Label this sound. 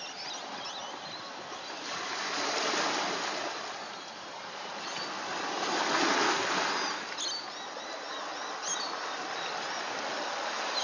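surf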